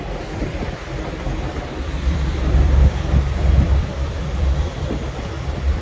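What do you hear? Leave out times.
Steady low rumble of wind buffeting the microphone on the open deck of a tanker under way, over the hiss of sea water along the hulls.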